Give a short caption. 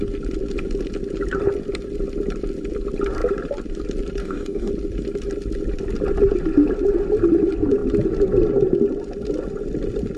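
Muffled underwater water noise on a submerged camera moving through the sea, a steady low rushing with swirling surges.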